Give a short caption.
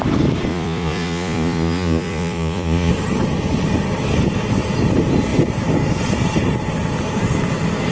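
Combine harvester running while cutting a grain crop: a steady engine and threshing drone with a thin high whine over it, growing slowly louder as the machine approaches.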